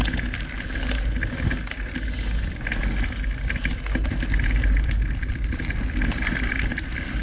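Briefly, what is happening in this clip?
Mountain bike rolling over a dirt forest trail, heard from a handlebar-mounted camera: a steady rumble of tyres and wind buffeting the microphone, broken by frequent short rattles and knocks as the bike goes over bumps.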